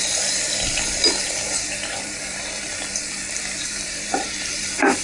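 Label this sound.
deep frying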